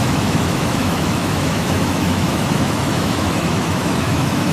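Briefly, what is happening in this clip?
Water churning and splashing in a bubble washing tank as air bubbles agitate it and overhead spray nozzles pour down onto it: a steady, even rush like a waterfall.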